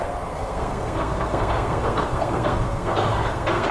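A spatula scraping and tapping as pieces of fried pork are served onto a paper plate: a string of light, irregular clicks and scrapes.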